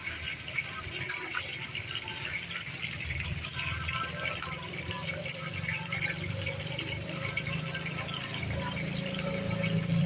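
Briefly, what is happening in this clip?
Battered chicken feet deep-frying in a large wok of hot oil: a steady, busy bubbling sizzle.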